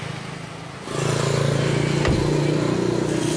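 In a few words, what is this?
truck engine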